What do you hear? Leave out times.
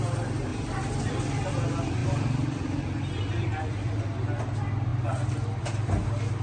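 Busy shop background: a steady low rumble under indistinct voices, with a few sharp clicks.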